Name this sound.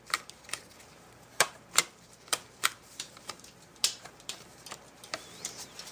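chainsaw controls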